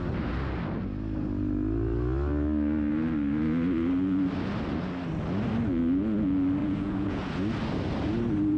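Motocross bike engine revving up and down as the rider accelerates, backs off and shifts gears, under a steady rush of wind noise.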